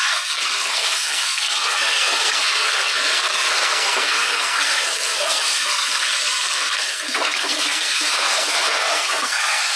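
Kitchen faucet spray running steadily into a stainless steel sink, splashing over raw chicken pieces being rinsed by hand.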